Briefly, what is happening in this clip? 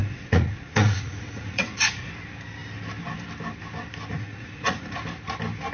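Kitchen knife point stabbed down into the lid of a tin can to open it without a can opener.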